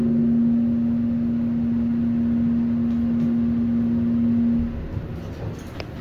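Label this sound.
elevator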